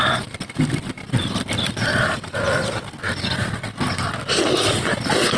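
A man eating grilled squid: a brief growling vocal sound at the start, then mouth noises of biting, tearing and chewing the squid, loudest about four and a half seconds in.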